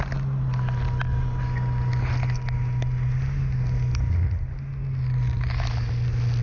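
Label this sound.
jetski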